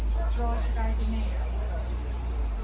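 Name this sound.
bus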